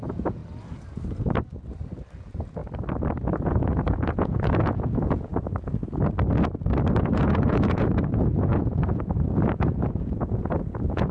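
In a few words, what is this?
wind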